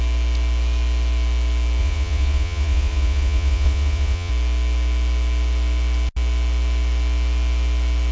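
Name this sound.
mains hum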